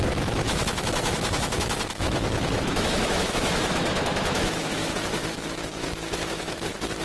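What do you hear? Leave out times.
M134 six-barrel rotary minigun and other machine guns firing in long sustained bursts, a dense continuous rattle of shots.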